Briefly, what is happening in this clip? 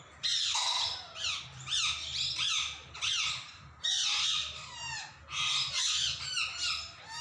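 Birds in an aviary calling: bursts of short, harsh squawks and chirps that come in clusters, with brief gaps between them.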